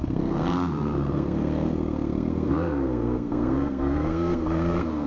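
Dirt bike engine running, its pitch climbing about a second in and then rising and falling several times as the throttle is opened and closed.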